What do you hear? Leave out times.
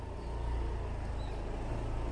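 Honda Activa 6G scooter engine running while riding.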